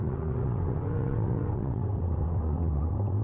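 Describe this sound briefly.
Dirt late model race car's V8 engine heard from inside the cockpit while lapping a dirt oval.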